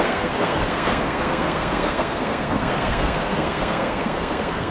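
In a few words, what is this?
ocean waves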